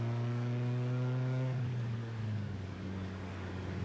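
Engine of a DF Goblin kit car, a supercharged Cobalt SS four-cylinder, pulling under gentle acceleration. Its pitch climbs steadily for about two seconds, then drops back to a lower, steadier note, with wind rushing past the open cockpit.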